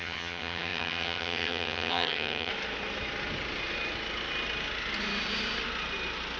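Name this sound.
engine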